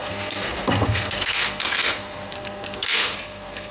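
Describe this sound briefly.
Plastic Lego and Technic parts of a brick-built gun mechanism clicking and clacking as it is handled and worked by hand. About a dozen sharp clicks and short rattles come at uneven intervals.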